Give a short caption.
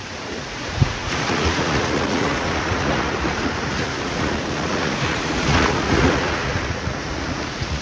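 Surf breaking on the beach, with wind blowing on the microphone.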